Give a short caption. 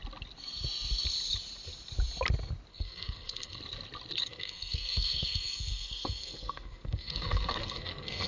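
Underwater sound of a scuba diver working on a boat hull: long stretches of hissing and bubbling from the diver's breathing and scrubbing over a low rumble.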